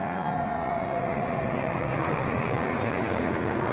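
Formation of military jet aircraft flying overhead: jet engine noise that swells steadily louder, with a high whine that sinks slightly in pitch over the first two seconds.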